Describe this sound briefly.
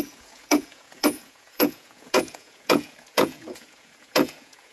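Repeated sharp blows of a hand tool striking wood, with a short ring to each.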